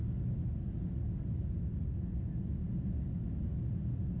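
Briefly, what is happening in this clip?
Steady low rumble inside the cabin of a Boeing 747-8 airliner in flight: engine and airflow noise heard from a window seat, unchanging throughout.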